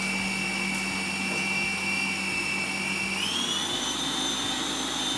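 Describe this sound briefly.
Electric food processor running steadily, its motor whining as it works rice flour and lean minced lamb into kubba dough.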